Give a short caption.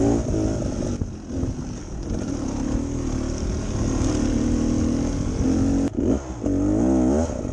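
Beta Xtrainer's two-stroke dirt bike engine under way on a trail, revving up and down with each throttle change, with clatter from the bike.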